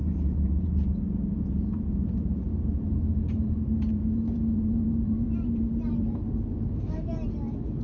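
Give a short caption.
Airbus A330neo cabin noise heard from a window seat.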